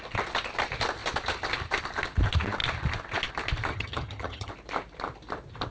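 A small audience applauding at the end of a talk. The claps thicken in the middle and thin out toward the end.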